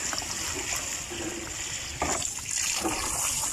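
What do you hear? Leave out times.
Water from a hose splashing and trickling onto a concrete footing cast the day before, wetting it down to cure.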